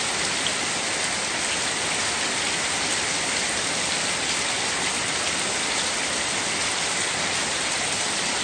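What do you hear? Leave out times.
Heavy rain pouring onto standing floodwater and wet pavement, a steady dense hiss of splashing drops.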